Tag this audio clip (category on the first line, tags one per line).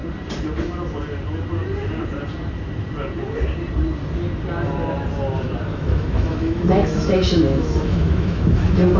Soundscapes > Urban
ambience
transit
subway
toronto
ttc